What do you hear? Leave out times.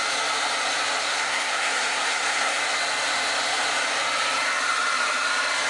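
Handheld hair dryer with a comb nozzle running steadily: a continuous rush of air with a faint high whine.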